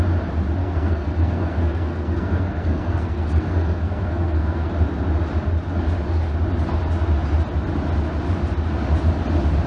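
Steady rumble of a London Underground S7 Stock train heard from inside the carriage while it runs along the track, with a strong low hum under the wheel and track noise.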